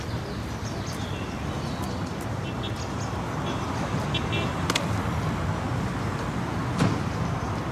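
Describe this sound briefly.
City street ambience: a steady hum of traffic.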